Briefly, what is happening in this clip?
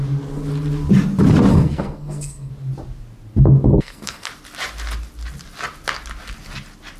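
Fork cartridges and steel fork springs being unpacked and handled on a table: a run of irregular knocks, thunks and clatters as the parts and packaging are picked up and set down.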